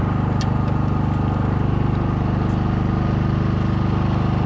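Generator engine on a bowfishing boat running steadily, a constant low drone, with one light click about half a second in.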